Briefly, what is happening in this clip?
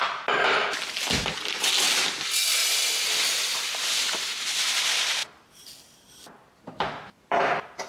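Dry food being poured.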